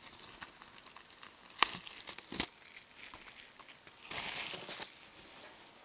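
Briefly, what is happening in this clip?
Cardboard O-Pee-Chee hockey card box being handled and opened by hand: rustling and crinkling of cardboard and wrapping, with scattered sharp clicks.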